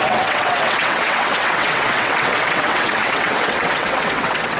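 Spectators clapping: applause breaks out suddenly and eases off slightly near the end.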